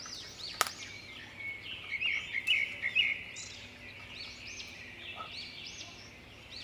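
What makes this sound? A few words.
bird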